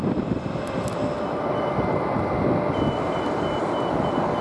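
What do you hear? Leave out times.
Boeing 777 jet engines at takeoff power: a steady, loud rumble with a held whine as the airliner rolls and climbs away.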